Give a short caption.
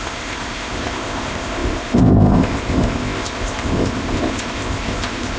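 Steady rain with thunder.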